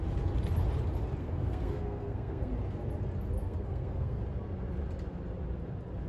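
Scania K320UA articulated city bus heard from inside the cabin while driving: a steady low engine and road drone, easing off slightly in the second half.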